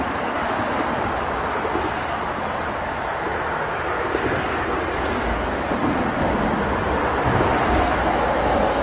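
Steady low outdoor rumble of wind buffeting the microphone, mixed with traffic noise from a nearby road bridge, swelling slightly about seven seconds in.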